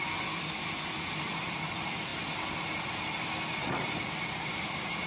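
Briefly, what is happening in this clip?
Horizontal band sawmill running steadily as its blade cuts a timber log fed along the carriage. It makes a continuous machine noise with a steady high whine, broken by a few sharp clicks.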